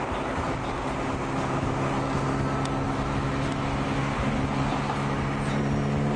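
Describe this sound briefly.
Volvo engine running through a worn-out old exhaust, its steady note over a rushing noise.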